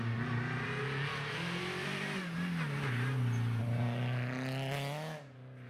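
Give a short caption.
Rally cars passing one after another on a tarmac stage, their engines revving hard. The engine pitch climbs and falls again and again.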